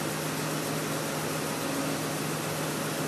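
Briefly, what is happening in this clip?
BMW E36 M3's S50 inline-six engine idling steadily at about 900 rpm.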